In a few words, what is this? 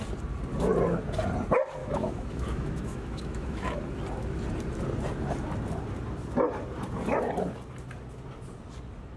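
dog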